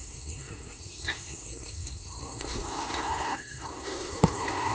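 Male bush stone-curlew giving a low growling hiss, a threat display defending its chicks from a passing dog and person. The hiss starts about two seconds in, breaks off briefly and starts again, with a couple of faint sharp clicks along the way.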